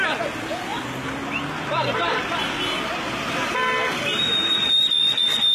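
A car horn toots briefly about three and a half seconds in over voices outdoors, followed by a high, steady tone for the last second and a half.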